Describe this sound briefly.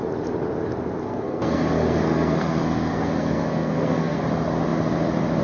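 Diesel engine of a white river passenger boat running close by, a steady low drone with a hum.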